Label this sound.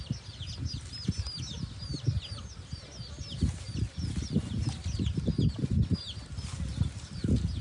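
rooster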